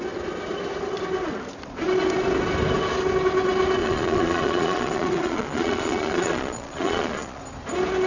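Small 12-volt electric winch (2,000 lb) running under load, winding in its cable to haul building material up a ramp: a steady motor whine that stops briefly about two seconds in and several more times in the second half, restarting each time.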